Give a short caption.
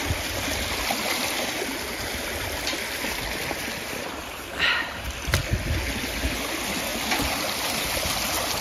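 Floodwater rushing steadily down a grassy field channel as a bubbling brook, with a few low thumps along the way.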